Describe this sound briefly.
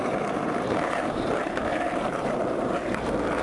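Skateboard wheels rolling on asphalt: a steady, loud rolling noise with scattered short clicks over cracks and bumps.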